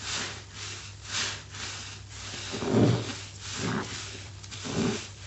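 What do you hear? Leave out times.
A drenched foam sponge squeezed over and over in soapy water by rubber-gloved hands.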